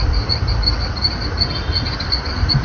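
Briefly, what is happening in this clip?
Insects trilling steadily at one high pitch over a constant low rumble.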